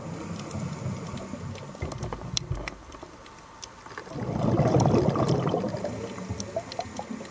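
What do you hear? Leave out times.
Scuba regulator exhaust bubbles heard underwater.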